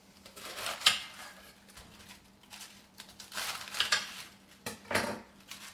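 Romaine lettuce being trimmed by hand on a cutting board: three bursts of crisp crunching and rustling as leaves are snapped off the head, the sharpest about half a second in.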